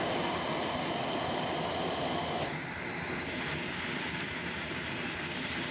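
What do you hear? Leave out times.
Vacuum cleaner running with a loud, steady rush as it sucks dust out of a desktop PC case.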